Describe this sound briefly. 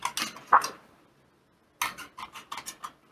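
Tin snips cutting thin powder-coated iron (GI) sheet along a marked line: runs of short, crisp metallic snips in quick clusters.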